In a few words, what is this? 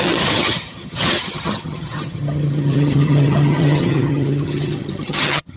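plastic bag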